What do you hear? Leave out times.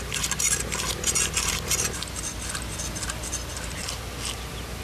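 A large mrigal carp's scales being scraped off against the edge of a bonti, a fixed curved kitchen blade, in quick rasping strokes.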